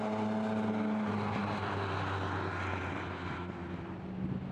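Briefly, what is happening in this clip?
Jaguar E-type race cars' straight-six engines running hard past the track, their pitch rising as they accelerate and dropping at gear changes and as they pass.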